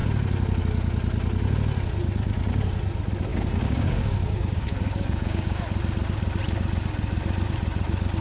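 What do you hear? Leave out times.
Boat motor running.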